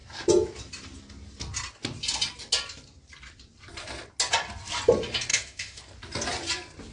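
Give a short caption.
Irregular knocks and clinks of objects being handled.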